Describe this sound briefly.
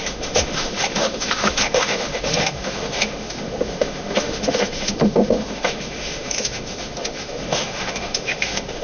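Green-handled aviation tin snips, freshly cleaned of rust, cutting through sandpaper.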